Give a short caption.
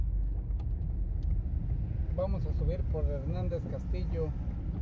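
A car driving through town streets: a steady low engine and road rumble throughout.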